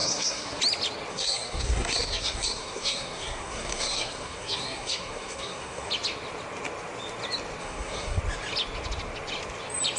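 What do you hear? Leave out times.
Japanese tits flying in and out close by, with wingbeats as they land and take off, and their short calls. Eurasian tree sparrows chirp and a brown-eared bulbul gives high piping calls in the background.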